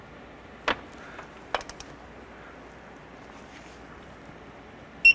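Torque wrench tightening a starter mounting bolt: a couple of faint metallic clicks, then four quick high-pitched beeps near the end.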